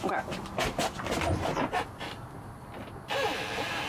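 A few light clicks and knocks of things being handled in a small kitchen, with a spoken 'okay' at the start. About three seconds in, a steady background noise comes in.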